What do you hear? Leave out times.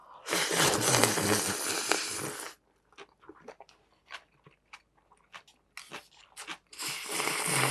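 Close-miked eating: three long, loud slurps, one of them cold naengmyeon broth sipped from a ladle, with soft chewing and small wet mouth clicks between.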